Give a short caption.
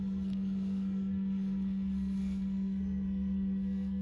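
Cabin sound of a Sinara-6254 trolleybus: a strong, steady low hum that holds one pitch, over an uneven low road rumble, with a few faint clicks.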